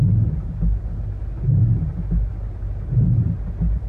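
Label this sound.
windshield wiper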